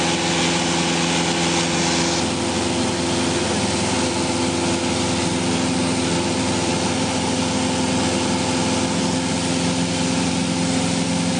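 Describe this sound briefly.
Light aircraft's engine and propeller droning steadily in flight, heard from inside the cabin.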